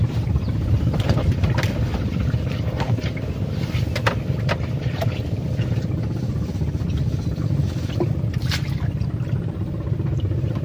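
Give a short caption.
Steady low rumble of a boat engine running on the reservoir, with a few light clicks over it.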